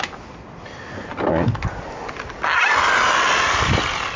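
A power drill turning a Speed Out extractor bit in reverse to back out a seized, stripped bolt. It starts abruptly with a burst, runs for about two seconds and tapers off, after a few light clicks and a knock.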